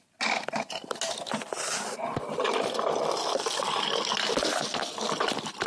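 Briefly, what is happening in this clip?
Plastic toy garbage truck handled close to the microphone.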